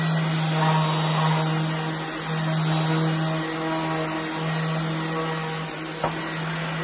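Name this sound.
orbital sander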